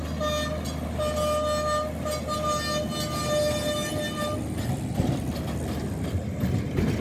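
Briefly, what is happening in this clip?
Vintage electric tram No. 29 approaching on its rails, its running noise growing louder, with a steady low hum beneath.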